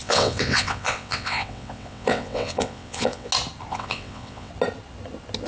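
Metal spoon clinking and scraping against a glass jar and a glass measuring cup while cooked white beans are scooped out: about ten sharp, irregularly spaced clinks.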